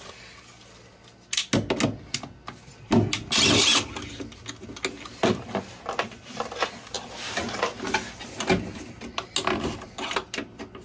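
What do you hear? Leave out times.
Irregular clicks, clunks and scraping of metal parts and tools being handled while a replacement inducer motor assembly is fitted into a gas furnace.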